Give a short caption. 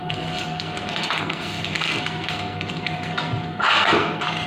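Wooden rolling pin rolling out shortcrust pastry dough on baking paper: repeated rolling strokes with paper rustling and irregular knocks as the pin and paper are moved, over a faint steady hum.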